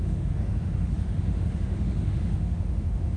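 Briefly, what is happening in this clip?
A car's engine and tyre rumble heard from inside a small car driving slowly.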